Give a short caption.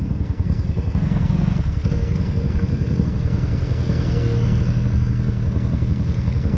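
Keeway K-Light 202's single-cylinder engine running with a steady low firing beat.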